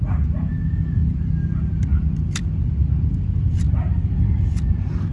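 Snap-off utility cutter blade scraping the cut top of a bougainvillea rootstock stem to clean the cut surface, with soft scrapes and a few sharp clicks. Under it runs a steady low rumble, the loudest sound.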